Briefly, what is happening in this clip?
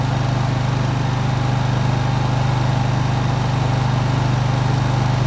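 Husqvarna Rider 419TxS AWD ride-on's engine running steadily.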